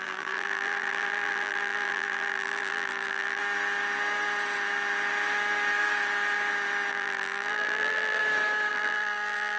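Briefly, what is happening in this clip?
Electric motor and propeller of a Multiplex EasyStar RC plane, heard up close from the plane itself: a steady, loud buzzing whine with several tones. Its pitch shifts up or down a little several times.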